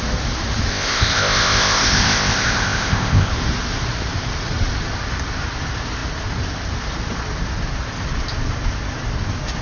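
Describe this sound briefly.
Steady rain falling during a thunderstorm.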